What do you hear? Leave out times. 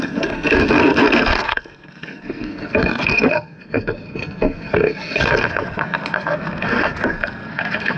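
Irregular knocks, cracks and scraping: wood or brush being handled and struck.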